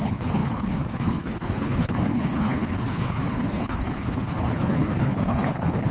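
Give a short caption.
F-16 fighter's single turbofan engine throttling up for takeoff.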